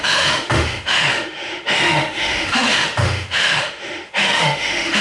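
Bare feet landing from tuck jumps on foam floor mats, a thud every second or so, with hard, breathy exhalations between the landings.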